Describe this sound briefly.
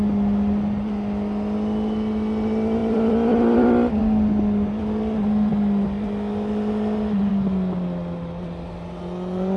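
2024 BMW S1000R's inline-four engine running hard at high road speed, with wind rushing past.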